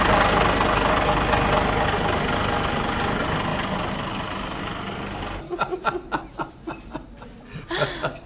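City bus engine running amid street noise at a bus stop, slowly fading. About five and a half seconds in, it gives way to the clinks of dishes and cutlery at a restaurant table and a woman laughing.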